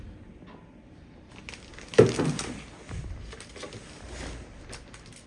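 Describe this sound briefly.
Plastic security evidence bag being sealed by hand: the film crinkles and rustles as the adhesive strip is uncovered and the flap is folded and pressed down.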